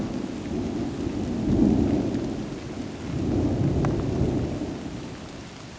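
Thunder from a supercell rumbling in rolls, swelling twice and fading near the end, over steady rain.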